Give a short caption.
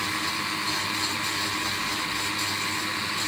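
Grinding wheel running steadily with the steel of a pinion gear tooth held against it: an even grinding hiss over a steady motor hum, as the repaired tooth is ground to shape.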